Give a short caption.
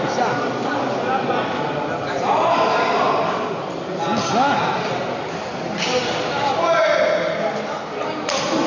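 Table tennis ball clicking off bats and the table in a doubles rally, heard as a few sharp, separate clicks in a large echoing hall. The voices and calls of players and spectators go on throughout.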